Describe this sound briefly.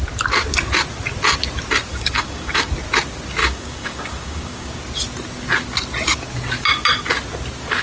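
Close-up chewing of a crunchy shopska salad of raw cucumber, tomato, onion and white cheese, with many short crisp crunches scattered throughout and a few louder bites now and then.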